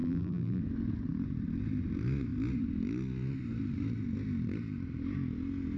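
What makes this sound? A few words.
motorcycle engine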